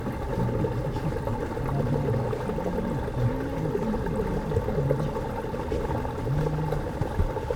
canal, Ginkakuji gardens, Kyoto - water flux
gardens sonority, water flow, drop here and there, people